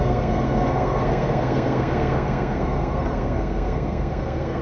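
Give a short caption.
Heritage train hauled by vintage diesel locomotives running, a steady engine drone and rail rumble that slowly eases off.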